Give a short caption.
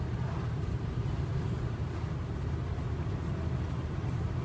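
A car driving along a highway, heard from inside the cabin.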